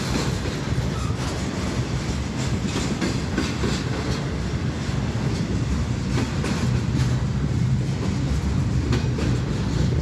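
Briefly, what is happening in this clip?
Double-stack intermodal well cars of a freight train rolling past: a steady, loud low rumble with rapid wheel clicks over the rails.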